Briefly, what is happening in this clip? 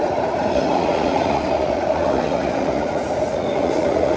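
Diesel locomotive and passenger train passing close by on the track.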